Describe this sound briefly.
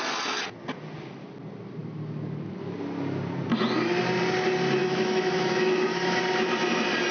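Handheld electric circular saw running and cutting through wooden sheet board.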